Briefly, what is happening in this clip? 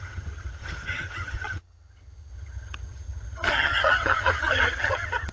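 People whooping and hollering with wordless, rising and falling cries over a low wind rumble on the microphone.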